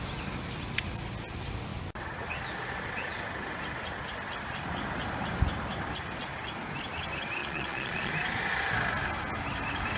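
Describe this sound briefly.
Car on the move.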